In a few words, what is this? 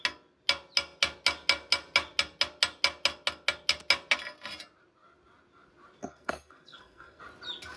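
wire brush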